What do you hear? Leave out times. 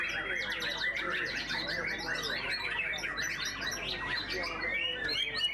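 White-rumped shamas (murai batu) singing, several birds overlapping in a dense chorus of whistles, trills and harsh notes.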